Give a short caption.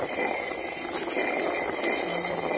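Hand-turned stone quern grinding rice into flour: the heavy upper millstone is spun on the lower one, giving a continuous rough stone-on-stone grinding rumble.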